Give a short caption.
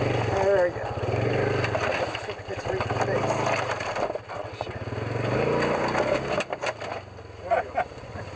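Polaris side-by-side engine running at low speed, swelling and easing with the throttle over a rough trail. Branches and brush scrape and snap against the machine as it pushes through.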